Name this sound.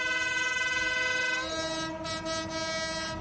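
air horn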